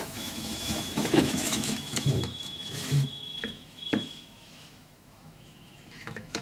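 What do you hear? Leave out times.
Handling noise from an opened speaker cabinet being moved and its wiring worked by hand.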